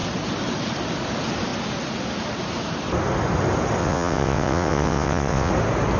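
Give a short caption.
White-water river rapids running with a steady roar.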